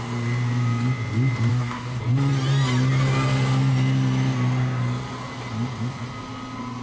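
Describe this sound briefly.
Diesel engines of heavy snow-removal machinery.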